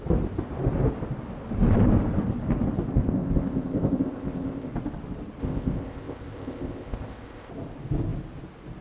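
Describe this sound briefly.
Thunder over steady rain.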